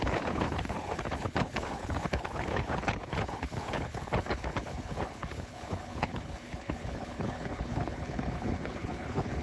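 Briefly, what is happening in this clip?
Small motorboat's engine running steadily under way, with heavy wind noise on the microphone.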